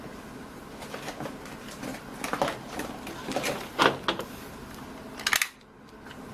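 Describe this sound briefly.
Irregular clicks, taps and short scrapes of small tools and plastic parts being handled on a tabletop, over a steady low hiss.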